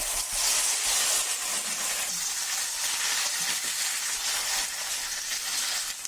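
Thick Hanwoo beef sirloin steak sizzling in its fat and juices on a hot flat griddle, a steady loud hiss that cuts off near the end.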